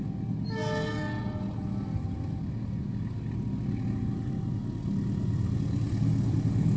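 Diesel-electric locomotive approaching with its train, its engine rumble growing steadily louder. Its horn sounds a short blast about half a second in and again near the end.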